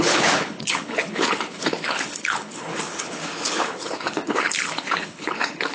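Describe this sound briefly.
Close-miked eating sounds.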